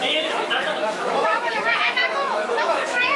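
Several voices talking over one another: a group chatting.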